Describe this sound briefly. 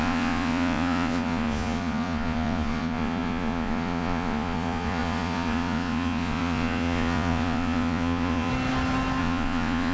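Racing car engine heard from inside the cockpit, held at high revs, its pitch climbing slowly through each gear and dropping sharply at the upshifts.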